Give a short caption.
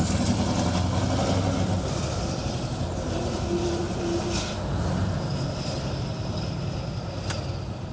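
Scania 164L 580 V8 diesel with an open exhaust, driving through town under load: a deep engine note that climbs and drops again and again as it pulls through the gears.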